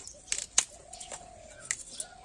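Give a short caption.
Domestic chickens clucking over and over in strings of short calls.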